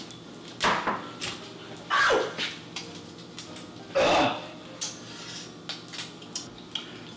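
Kitchenware being handled: pans and dishes clattering, with three loud clanks about a half, two, and four seconds in, and lighter knocks between.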